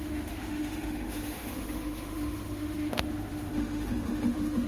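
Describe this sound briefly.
Aquarium air pump humming steadily while an air stone bubbles in the water.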